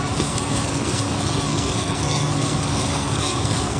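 A spatula stirs and scrapes shredded chicken and onions in a nonstick kadhai as they fry, over a steady hiss and a low steady hum.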